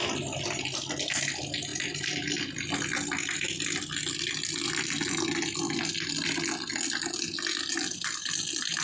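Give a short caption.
Steady rain falling, with a thin stream of runoff water pouring onto a corrugated metal sheet and splashing.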